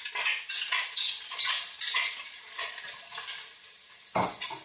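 A utensil scrapes and pushes chopped meat around the bottom of a hot stainless-steel Zepter pot while the meat sizzles. The meat is cooking with no oil or water. The strokes come irregularly, several a second, then thin out, with one louder knock against the pot near the end.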